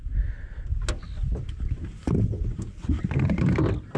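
Knocks and bumps on an aluminium boat hull as people move about and handle gear, over a steady low rumble. The sharpest knocks come about one and two seconds in, with busier clattering near the end.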